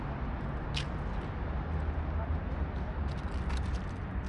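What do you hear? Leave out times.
City street ambience: steady traffic noise with a low rumble from the avenue, and scattered sharp clicks and crackles throughout.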